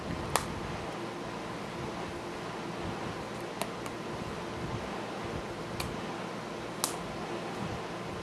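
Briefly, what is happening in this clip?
Steady room background noise with a low hum, like a fan or air conditioner running, broken by a few faint, scattered clicks.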